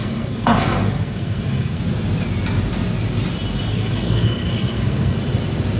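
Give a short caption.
Kitchen knife chopping vegetables on a plastic cutting board.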